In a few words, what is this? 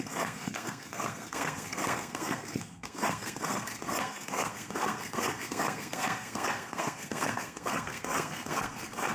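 food chopper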